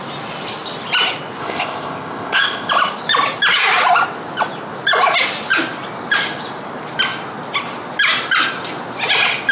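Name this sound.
wild dog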